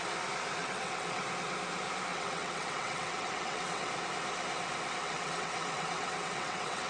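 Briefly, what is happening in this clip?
Drilling rig's engine running steadily.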